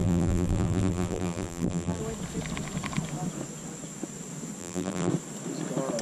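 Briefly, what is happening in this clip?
Baitcasting reel being cranked by hand.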